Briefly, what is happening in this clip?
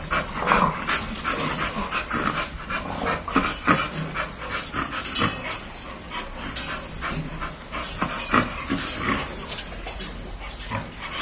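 A stocky bully-breed dog panting and snuffling in short irregular breaths.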